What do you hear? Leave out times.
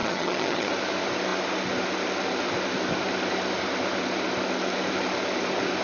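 Steady background hiss with a low, even hum underneath, unchanging throughout.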